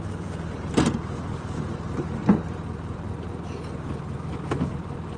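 Jeep engine running steadily, with four sharp knocks and clunks spread through it.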